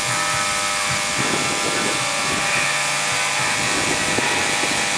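Battery test rig driving three D-cell batteries in series from a high-current transformer, about 30 volts and up to 60 amps, so the cells are being cooked by overload. A steady, loud buzzing hiss.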